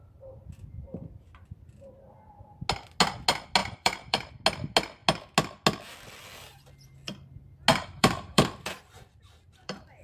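Hammer striking a crowbar to pry out an old window frame: a fast run of about a dozen clinking blows, about four a second, then a brief scraping hiss, then five more blows.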